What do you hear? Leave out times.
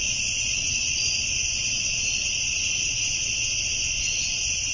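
Insects chirring in a steady, high-pitched, unbroken drone.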